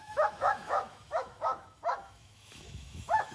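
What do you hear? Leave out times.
A dog barking in repeated bursts of four to six barks.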